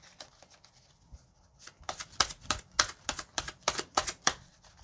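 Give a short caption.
A deck of tarot cards being shuffled and handled by hand: a quick run of sharp card snaps and taps in two bursts, with a quieter pause between them.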